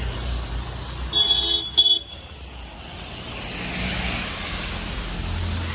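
A vehicle horn sounds about one and a half seconds in: a half-second blast and then a short second toot. Behind it traffic runs steadily on the rain-wet road, with a low rumble and a hiss that swells in the last few seconds as a vehicle passes.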